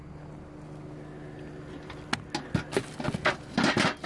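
A car engine idles with a steady low hum. From about two seconds in, rusty hatchets and other scrap metal clink, knock and scrape together as they are picked up from a metal bucket.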